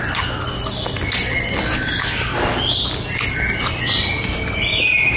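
Hand-eating sounds: fingers squeezing and mixing a handful of rice and a mouth chewing, heard as scattered sharp clicks. Short high chirps and rising glides come and go in the background, loudest near the end.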